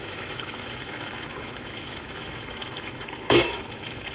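Meatball tagine in tomato sauce at a simmer, giving a steady soft bubbling hiss as beaten eggs are poured into it. About three and a half seconds in there is one sharp knock, the loudest sound.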